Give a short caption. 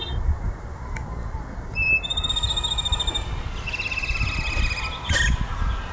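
Woodpecker calling.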